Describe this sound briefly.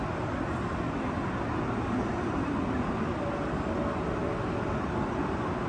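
Steady din of a large railway station: train noise mixed with distant crowd voices, with no single event standing out.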